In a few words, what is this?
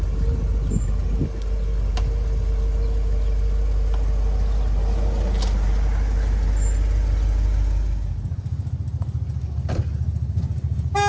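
car engine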